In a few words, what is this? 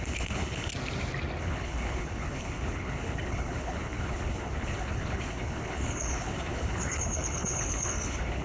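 bird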